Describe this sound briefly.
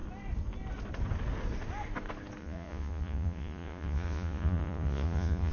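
Mountain bike riding fast down a dirt singletrack, heard from the rider's helmet: a constant rumble and rattle of tyres and frame over rough ground, with frequent sharp knocks as the bike hits bumps.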